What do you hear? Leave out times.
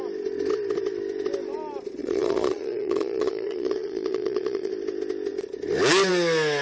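A Yamaha WR250F four-stroke single-cylinder dirt bike engine running under load while being ridden.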